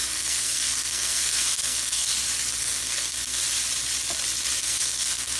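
Shredded chicken and onions sizzling in a nonstick frying pan as they are stirred with a silicone spatula: a steady frying hiss with a few faint ticks.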